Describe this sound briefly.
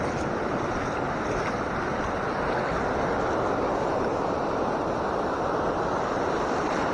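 Surf washing in over a sandy, rocky shore, swelling and easing as the waves come in.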